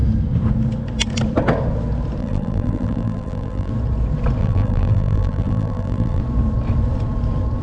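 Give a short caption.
Steady low rumble of wind on the microphone and tyre noise from a moving e-bike.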